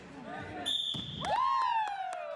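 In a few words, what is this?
signal tone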